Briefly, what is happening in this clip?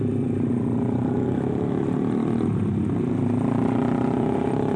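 Motorcycle engines.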